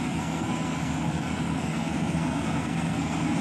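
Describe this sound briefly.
Rice combine harvester (Jaffer GS2-F) running steadily as it cuts ripe rice, its engine and threshing machinery growing gradually louder as it draws near.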